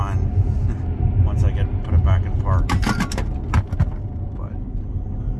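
Steady low road and tyre rumble inside a Tesla's cabin as it drives onto the highway exit ramp, with a quick cluster of sharp clicks about three seconds in.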